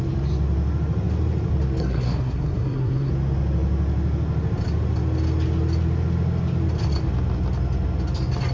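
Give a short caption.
Diesel engine of a VDL DB300 double-decker bus heard from inside the passenger saloon, running under load with a loud low drone.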